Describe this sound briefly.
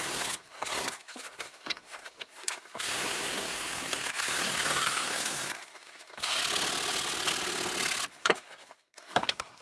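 A steel hammer head being abraded by hand in a string of short cut-together clips: loud rasping of metal rubbed on abrasive paper.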